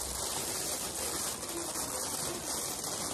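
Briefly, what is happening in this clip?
Clear plastic gift-basket wrap crinkling and rustling steadily as it is pulled open and handled.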